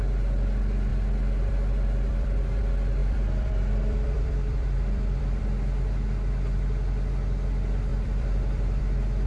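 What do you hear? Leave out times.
Excavator diesel engine running, heard from inside the operator's cab: a loud, steady low drone whose pitch wavers slightly now and then as the arm and bucket are worked.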